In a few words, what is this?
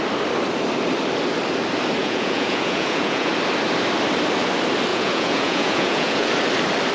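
ocean surf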